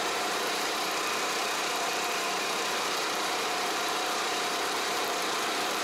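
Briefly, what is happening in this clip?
Small engine of a ride-on field machine running steadily close by, with a steady whine.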